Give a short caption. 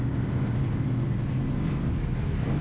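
A UTV's engine running steadily while driving along a dirt trail, heard from on board. Its low note holds an even pitch with only slight rises and falls.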